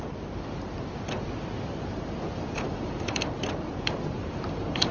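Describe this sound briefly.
Dry nest sticks clicking and cracking as black eagles (Verreaux's eagles) handle them while building their nest.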